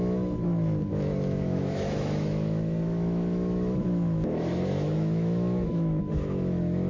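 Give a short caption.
2018 Mustang GT's 5.0-litre V8 running loud through an X-pipe and active exhaust under hard acceleration, heard from inside the cabin. The revs climb and drop back several times as it shifts through the gears.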